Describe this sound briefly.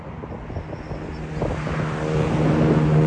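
Jet airliner passing low on approach to land.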